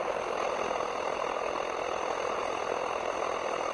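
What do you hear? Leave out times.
British Army No. 7 pressurised gasoline burner running at full flame under a pot of water, a steady roar as the water heats towards the boil, with a few brief low thumps.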